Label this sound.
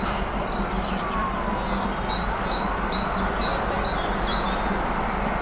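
songbird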